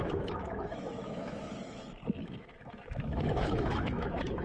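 Underwater scuba regulator breathing: two long exhalations of rumbling, gurgling bubbles, the second starting about three seconds in, with a short click in the quieter gap between them.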